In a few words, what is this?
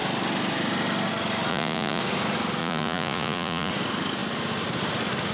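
ATV engine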